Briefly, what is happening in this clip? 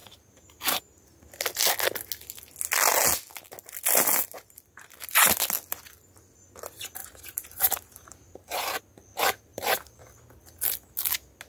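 Plastic film and aluminium foil wrapping being cut and ripped off a bee bait box with a pocket knife: irregular tearing and crinkling bursts.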